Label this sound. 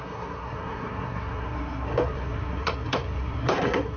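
hammer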